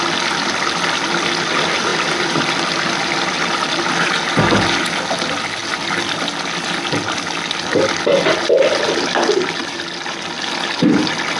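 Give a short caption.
Chicken curry gravy simmering in a metal pan.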